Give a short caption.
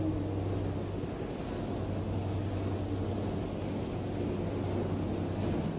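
Steady drone of machinery running in a factory hall: a constant low hum under broad rushing noise.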